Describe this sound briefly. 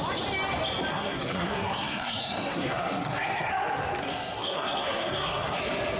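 A basketball dribbled on a hardwood gym floor in repeated bounces, under voices of spectators and players calling out, all echoing in a gymnasium.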